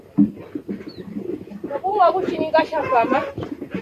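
Talking, from about halfway through, after a single knock shortly after the start.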